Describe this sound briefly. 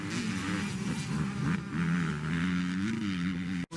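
A pack of youth dirt bikes running and revving together, engine pitch rising and falling as the riders accelerate away.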